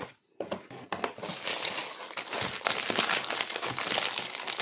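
Clear plastic packaging of a diamond-painting kit crinkling and rustling as it is handled, with many small crackles. The sound begins about half a second in.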